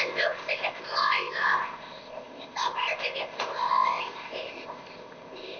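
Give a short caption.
Young children's high-pitched voices calling out while they play in a backyard pool, in several short bursts with brief pauses between them.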